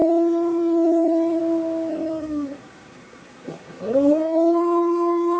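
Beagle howling along with a civil defense siren in two long howls. The first holds a steady pitch and ends about two and a half seconds in. The second swoops sharply up about three and a half seconds in and then holds steady.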